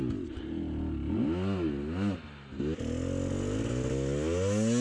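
KTM enduro motorcycle engine revved in short bursts, its pitch rising and falling, then held in one long rising rev through the second half that drops away at the end: clutch-and-throttle work getting the bike up a steep rocky step.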